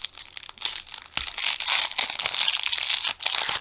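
Plastic wrapping crinkling and tearing as it is picked open by hand, with a run of small crackles that grows busier about halfway through.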